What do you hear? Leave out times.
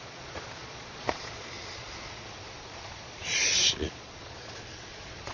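Footsteps on a rocky dirt trail, with a climbing hiker's hard breathing.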